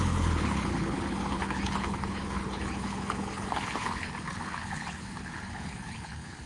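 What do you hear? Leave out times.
Mitsubishi Delica D:5 with its clean diesel engine running as it drives slowly over a rough forest track, with stones and gravel ticking and crunching under the tyres.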